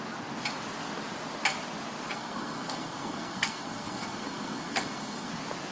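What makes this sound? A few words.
ticking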